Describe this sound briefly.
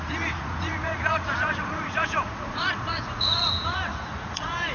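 Football match sounds.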